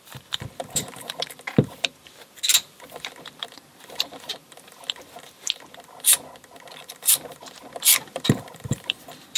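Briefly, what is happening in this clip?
Urban Alps Stealth Key Anchor Lås Grade 4 padlock being handled with its key: scattered small metallic clicks, taps and scrapes.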